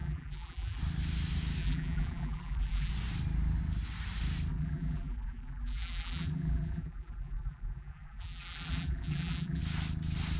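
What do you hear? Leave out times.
Airbrush spraying in repeated short hissing bursts over the low hum of a small compressor.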